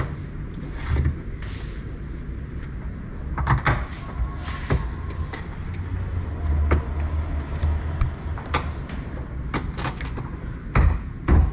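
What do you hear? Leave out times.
Irregular knocks and clicks of tools and parts being handled during a vehicle repair, over a low background rumble.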